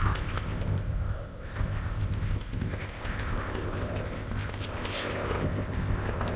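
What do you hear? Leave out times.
Wind buffeting the microphone of a mountain biker's camera during a ride, a heavy low rumble mixed with the rattle of the bike on the trail.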